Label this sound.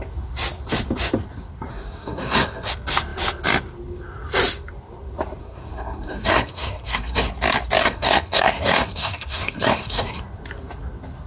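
spray bottle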